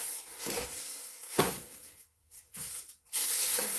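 Plastic bag rustling and crinkling as it is handled and pulled off a boxed air filter unit, with a single dull thud about one and a half seconds in. The sound dips almost to nothing briefly past the middle, then steady crinkling resumes.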